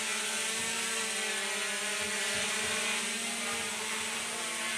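Small quadcopter drone with brushless motors hovering, its spinning propellers giving a steady whirring hum whose pitch wavers slightly as it holds position.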